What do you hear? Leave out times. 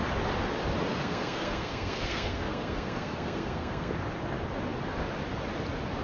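Ocean surf washing in against the shore, with wind buffeting the microphone.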